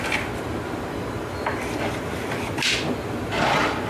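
Kitchen knife drawn through a tray of set besan halwa topped with chopped almonds, marking slice lines: quiet scraping, with one sharp click about three quarters of the way through and a short scrape just after.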